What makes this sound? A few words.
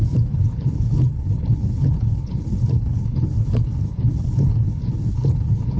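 rain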